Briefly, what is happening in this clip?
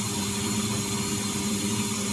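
Siemens WD14H420 washer-dryer running, its drum motor winding up into a spin.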